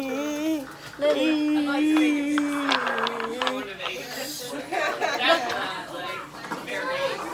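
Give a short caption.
A young child's voice in long, drawn-out sounds without clear words, in three stretches, with broken speech-like voicing between them.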